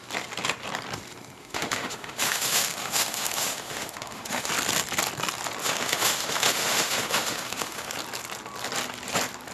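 Small clear plastic bag crinkling and rustling as it is handled, starting about two seconds in and going on almost to the end.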